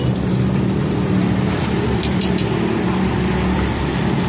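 Steady low motor rumble, with a few light clicks about halfway through.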